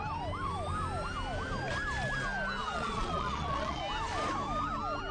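Police sirens: a fast yelp cycling about three times a second, under a slower wail that rises, falls and rises again.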